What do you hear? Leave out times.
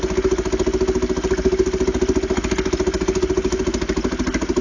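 1938 Bendix SMD 2.25 hp two-stroke outboard motor running steadily in a test barrel, its propeller churning the water.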